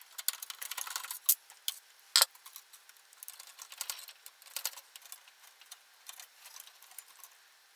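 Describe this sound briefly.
Hands working inside an opened AV receiver: an irregular run of small clicks, taps and scrapes of metal and plastic parts as a screwdriver works loose the connectors and circuit boards.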